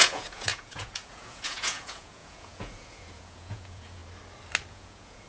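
Clear plastic backing being peeled off adhesive-backed Velcro: a short crinkly rustle right at the start. Then faint plastic rustles and handling ticks, and one sharp click about four and a half seconds in.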